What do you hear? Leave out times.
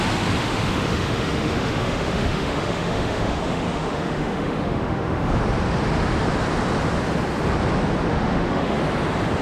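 River water rushing fast and turbulent at a dam: a steady, loud wash of water noise.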